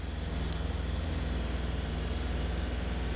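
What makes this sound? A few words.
boat engine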